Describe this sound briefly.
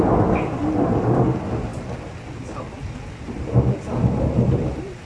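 Thunder rumbling in two rolls.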